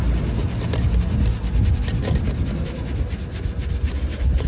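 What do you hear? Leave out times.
Small wire whisk beating raw egg into froth in a ceramic bowl: a fast, continuous scraping rattle of the wires against the bowl.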